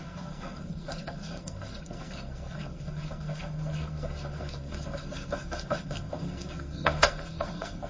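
Wooden spatula stirring and folding a thick, sticky besan-and-sugar-syrup mixture in a kadai: a faint, continuous run of soft scrapes and clicks, with a couple of sharper clicks about seven seconds in.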